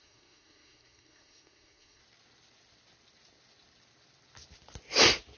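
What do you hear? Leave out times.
Hands handling a paper-lined plastic tub.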